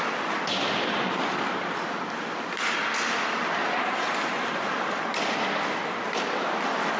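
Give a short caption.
Ice hockey play in an arena: about six sharp cracks of pucks and sticks striking the ice and boards, each echoing through the rink, over a steady scraping hiss of skates on the ice.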